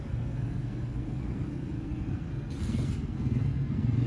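Steady low engine rumble, with a brief hiss about three seconds in.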